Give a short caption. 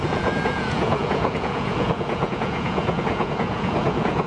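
A train passing close by: a steady, loud rumble of steel wheels on the rails with dense rapid clicking.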